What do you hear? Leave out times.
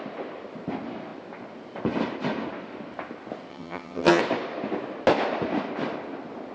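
Aerial fireworks going off: a string of sharp bangs, some in quick clusters.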